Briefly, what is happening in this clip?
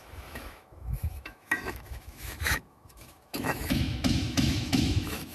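Steel mason's trowel working wet mortar on clay roof ridge tiles: a few sharp knocks against the tile.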